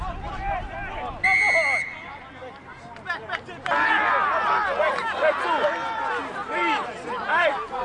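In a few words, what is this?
whistle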